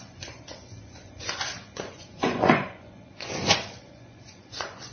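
A deck of tarot cards being shuffled by hand: a string of short, irregular riffling and slapping sounds.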